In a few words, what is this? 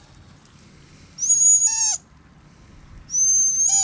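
dog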